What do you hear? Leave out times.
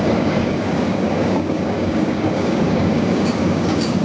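Loaded freight train of open wagons passing on the far line: a loud, steady rumble of wagon wheels running over the rails.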